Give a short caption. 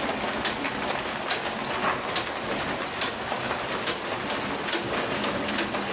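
Sawmill line shaft running under steam power.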